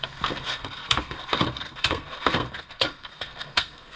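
Hockey pucks hitting a hard LINE-X-coated surface, a run of sharp, irregular knocks about two or three a second.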